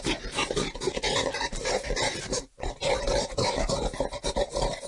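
Gorilla calling in rough, noisy bursts that come rapidly and irregularly, with a short break about two and a half seconds in.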